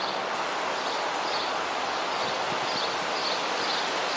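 Footsteps on grass, about two a second, over steady outdoor background noise.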